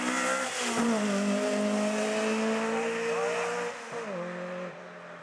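Historic rally car passing close at speed, then accelerating away. The engine note climbs through the revs, with gear changes about half a second in and about three and a half seconds in. Loudest with tyre and road noise as it passes at the start, then fading as it drives off.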